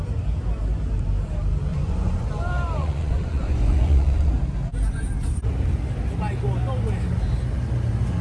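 Background chatter of people over a low car-engine rumble that swells about halfway through, with two sharp clicks shortly after.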